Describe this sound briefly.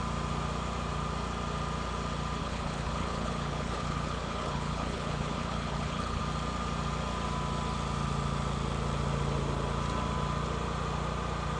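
Rayco RG 1625 stump grinder running steadily, its cutter wheel with Greenteeth grinding into a stump.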